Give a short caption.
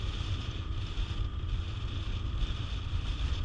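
Wind rushing over the microphone of a camera on a moving motorcycle, with the motorcycle's engine running underneath, its note rising and falling slightly now and then.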